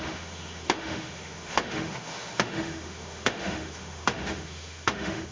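An axe striking the solid wooden door panel of a KitchenAid Superba dishwasher seven times, roughly one sharp chop a second, chipping into the wood. A steady low hum runs underneath.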